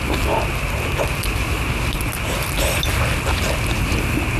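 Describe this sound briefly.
Grilled king prawn shells being cracked and peeled by gloved hands, giving scattered small crackles and clicks, with some chewing.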